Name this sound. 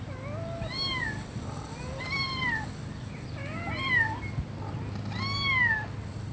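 kitten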